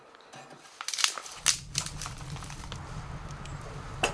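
A few sharp metallic clinks and clanks from a steel Guide Gear camp wood stove being handled as it is lit, with a steady low rumble underneath starting about one and a half seconds in.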